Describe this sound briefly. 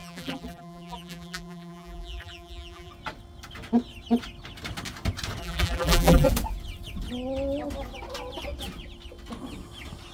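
A flock of chickens clucking and giving short soft calls while settling on the roost.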